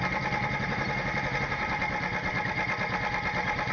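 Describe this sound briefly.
Royal Enfield Classic Electra's single-cylinder four-stroke engine running steadily under way, heard from a camera mounted on the bike.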